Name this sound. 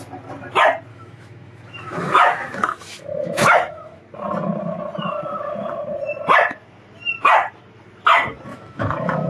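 dog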